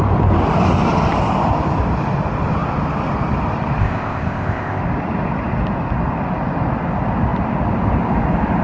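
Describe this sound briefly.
Road traffic.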